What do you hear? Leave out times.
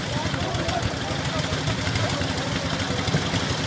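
Engine of a site concrete mixer running steadily with a fast low chugging, with voices in the background.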